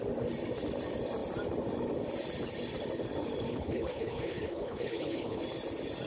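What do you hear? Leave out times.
Two passenger trains passing each other at speed on adjacent tracks, heard from an open coach doorway: a steady rushing clatter of steel wheels on rail joints.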